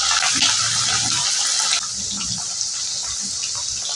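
Green chickpea vadas deep-frying in hot oil in a kadhai: a faint, steady sizzle with small crackles, easing slightly about one and a half seconds in.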